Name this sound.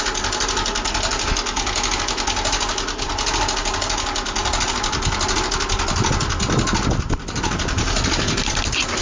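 tractor engine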